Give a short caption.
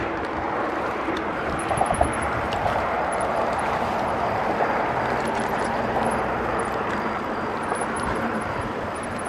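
Mountain bike rolling along a dirt singletrack: steady tyre and wind noise on the action camera.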